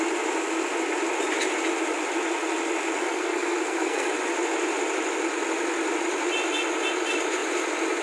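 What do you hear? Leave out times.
Diesel engine of a Tata 315V backhoe loader running steadily.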